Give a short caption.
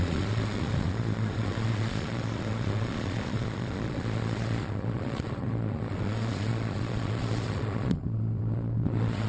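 Wind buffeting the microphone over choppy water on a motor tender, with the boat's engine humming steadily underneath.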